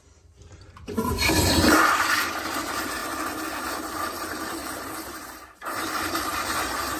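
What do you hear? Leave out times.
A 2000s American Standard Madera flushometer toilet flushing.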